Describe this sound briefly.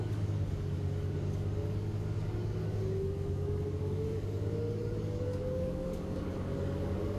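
Inside a 2008 New Flyer C40LFR compressed-natural-gas transit bus under way: engine and driveline running with a whine that climbs slowly in pitch as the bus gathers speed over most of the stretch.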